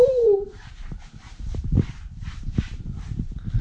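A man's short drawn-out vocal sound with a wavering, falling pitch, a playful whine, followed by irregular knocks and rustles of the camera being handled and moved.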